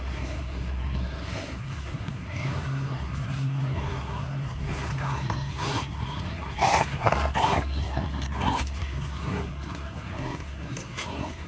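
A dog vocalizing in a handful of short, loud bursts about six and a half to eight and a half seconds in, over a steady low hum.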